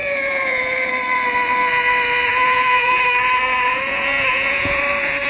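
A steady high-pitched tone that starts abruptly, holds for about six seconds with only a slight waver in pitch, and then stops.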